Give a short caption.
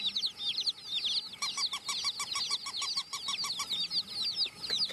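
A crowd of domestic chicken chicks peeping without pause, many shrill, downward-sliding cheeps overlapping one another.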